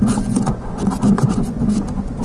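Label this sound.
light bulb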